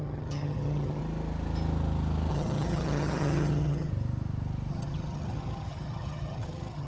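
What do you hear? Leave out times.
An engine passes close by.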